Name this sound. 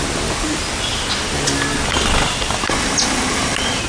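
bird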